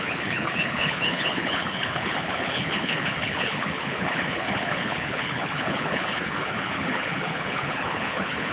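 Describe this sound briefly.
Flowing river water, a steady rushing sound.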